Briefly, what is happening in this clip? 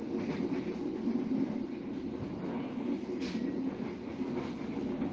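Passenger train running along the track, heard from inside the coach: a steady rumble of wheels on rails with scattered clicks.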